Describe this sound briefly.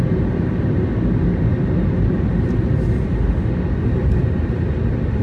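A car driving along a road.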